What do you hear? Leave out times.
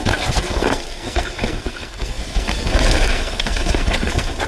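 Downhill mountain bike rolling over rough rocky trail.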